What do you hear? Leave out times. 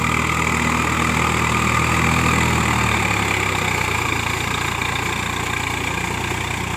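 Diesel farm tractor engine running steadily while working through a flooded paddy field.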